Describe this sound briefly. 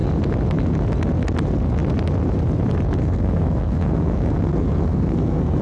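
Jet airliner's engines and wheels heard from inside the cabin as it rolls along the runway: a loud, steady rumble with a strong low hum and scattered light clicks and rattles.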